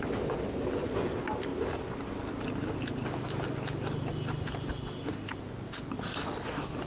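Eating sounds: utensils clicking and scraping against plates with chewing. A low steady hum runs underneath from about two and a half seconds in.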